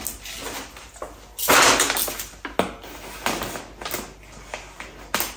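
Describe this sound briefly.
A vinyl-wrap squeegee scraping and swiping over wrap film as it is pressed onto a car fender, with the film rustling and crackling as it is handled. The swipes come irregularly, with a few louder scrapes.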